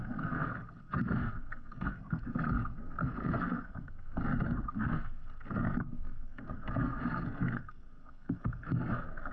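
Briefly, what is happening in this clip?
Small sea waves lapping and slapping irregularly against the hull of a kayak floating at rest.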